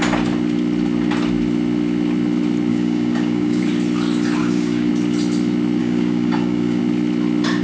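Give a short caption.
A steady low hum made of several constant tones.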